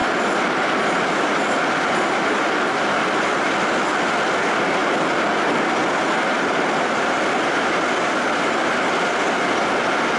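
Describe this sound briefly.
An 81-717/714 metro train running at speed, heard from inside a passenger car: a loud, steady noise of wheels on rails.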